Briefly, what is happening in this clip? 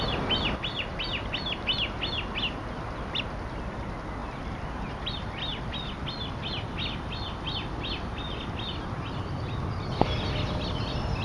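Songbirds singing over a steady outdoor hiss.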